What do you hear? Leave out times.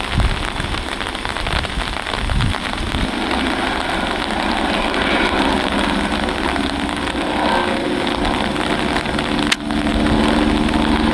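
An Aérospatiale/Eurocopter AS 350 Ecureuil single-engine turbine helicopter flying low and steadily, its engine and rotor running throughout.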